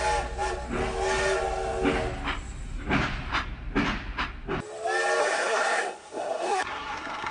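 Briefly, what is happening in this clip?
Steam-train sound of a toy steam locomotive.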